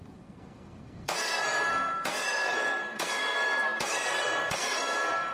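Five shots from a Glock 30S compact .45 ACP pistol loaded with standard-pressure 230-grain full-metal-jacket ball, fired about a second apart starting about a second in. Each shot is followed by a metallic clanging ring that keeps sounding after the last shot.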